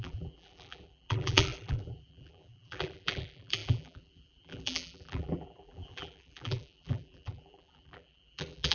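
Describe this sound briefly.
Ratchet head of a click-type torque wrench clicking in short, irregular bursts as the bolts on a hydrostatic transmission's aluminum case are run down snug.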